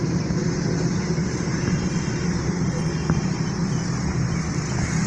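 Steady low rumble of bitumen heating equipment running, with one sharp click about halfway through.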